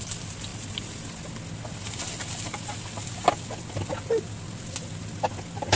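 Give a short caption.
Onions frying in hot oil in a nonstick pan, a steady sizzle.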